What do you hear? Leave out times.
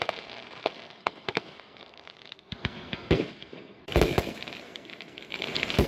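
Aerial fireworks display.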